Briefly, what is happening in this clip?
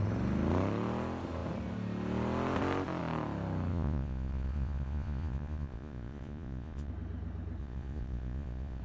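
Old pickup truck's engine running after standing unused for two years.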